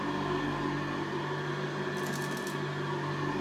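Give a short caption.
Vintage Hoover Convertible upright vacuum cleaner running steadily with a motor hum.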